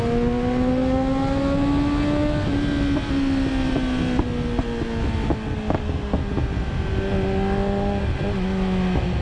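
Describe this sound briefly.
Kawasaki Z900's inline-four engine through a Yoshimura R-11 full exhaust system with the dB killer (baffle) removed. The loud engine note climbs and falls in pitch in long sweeps several times.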